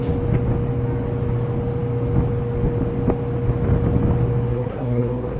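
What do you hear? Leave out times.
Steady machinery drone aboard the JOIDES Resolution drillship by its drill rig, a constant low hum with a steady higher tone, with irregular gusts of wind buffeting the microphone.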